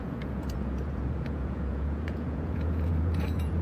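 Low, steady motor-vehicle engine rumble that grows louder toward the end, with a few faint taps from tent pegs being set into stony ground.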